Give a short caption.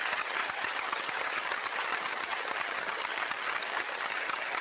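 Audience applauding steadily: dense, continuous clapping from a large crowd.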